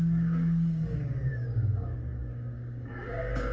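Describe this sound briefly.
CNC vertical milling machine spindle running, an end mill cutting a metal engine adapter plate under coolant spray, with a steady low hum.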